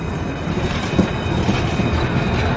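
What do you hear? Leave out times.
Model train running along the track: a steady rumble with wheel clatter, scattered clicks and a faint high whine.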